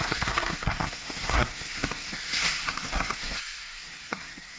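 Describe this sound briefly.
Wind rushing over the action camera's microphone in gusts, with the nylon canopy and lines of an Edel Power Atlas paraglider rustling and crackling as the wing is kited on the ground.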